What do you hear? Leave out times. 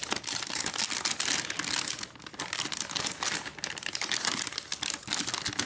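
Anti-static plastic bag crinkling and rustling as a graphics card is worked out of it, with a few short pauses.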